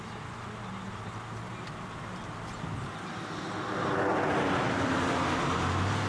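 A motor vehicle's engine running with a steady low hum, joined about four seconds in by a swelling rush of tyre and road noise as traffic goes by.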